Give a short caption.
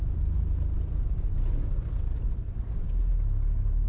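UAZ Patriot SUV driving, with a steady, low engine and road rumble.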